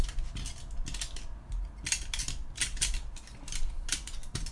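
Clear plastic card display stands clicking and clattering against each other as they are picked up and stacked by hand. It is an irregular run of sharp plastic clicks, with a louder cluster about four seconds in.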